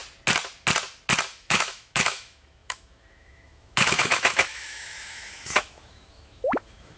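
Cyber Gun gas blowback airsoft SCAR-H fires six single shots about half a second apart. About three and a half seconds in it fires a short full-auto burst of about eight shots, followed by about a second of hissing.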